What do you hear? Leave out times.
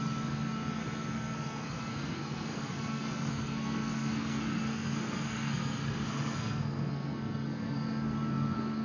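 Atlas Copco GA11FF 11 kW direct-drive screw air compressor running steadily.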